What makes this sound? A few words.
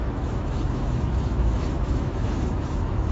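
paint roller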